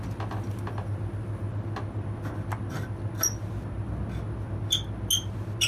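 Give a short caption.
Steel open-end wrench clicking and clanking against the EGR pipe nut and nearby engine metal as it is taken off, flipped and refitted again and again to break the nut loose in a tight spot.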